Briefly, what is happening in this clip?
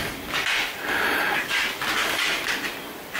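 A cocker spaniel puppy nosing and pawing a small ball across a hard tiled floor: a string of faint, short scuffs and knocks.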